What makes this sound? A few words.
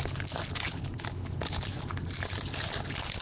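card pack wrapper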